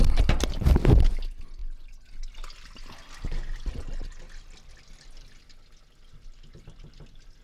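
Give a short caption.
Water dripping and trickling from a front-load washing machine that is full of water it could not drain, mixed with knocks and clunks of hands and tools on the machine.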